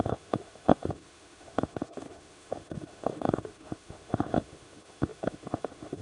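Irregular scraping and knocking of clothing rubbing against a body-worn action camera's microphone as the wearer walks, several short bumps a second.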